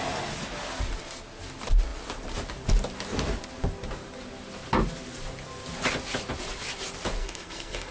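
Scattered light knocks and thumps of things being handled and moved about in a small room. The loudest thump comes about one and a half seconds in and a sharp knock about four and a half seconds in.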